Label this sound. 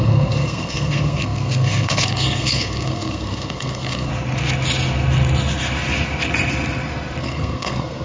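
sheath snap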